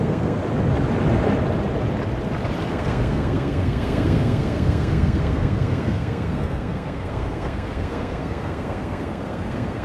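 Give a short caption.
Sea surf breaking and washing among boulders on a rocky shore.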